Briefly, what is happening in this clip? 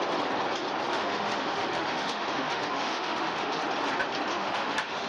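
Stainless steel french fry production line running: a steady mechanical rattle and clatter from its motors and conveyors, with many small clicks.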